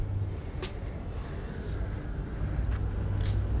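A steady low rumble, with a single sharp click about a second in.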